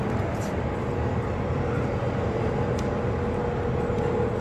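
Airport terminal ambience: a steady low hum and hiss with a faint held tone underneath, and one faint click about three seconds in.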